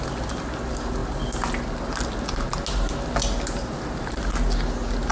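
Homemade starch slime squeezed and folded by hand, giving faint wet squishes and sharp sticky clicks at irregular intervals, more of them from about one and a half seconds in.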